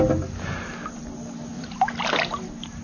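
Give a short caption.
Water splashing and dripping as a hooked redfish is grabbed by hand at the boat's side and lifted out, in a few brief splashes over a low background.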